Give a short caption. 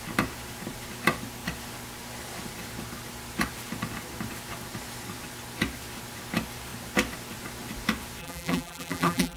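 Irregular light clicks and taps of a Ford C6 transmission valve body and its small metal parts being handled on a workbench.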